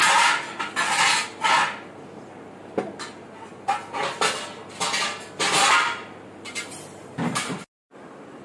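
A hand punching down and kneading risen pizza dough in a glass bowl: several short, irregular bursts of sticky handling noise with the dough pressing and slapping against the glass.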